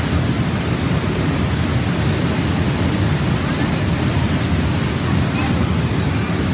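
Steady rushing of a river waterfall, an even noise that does not let up.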